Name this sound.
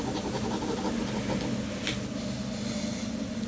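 pen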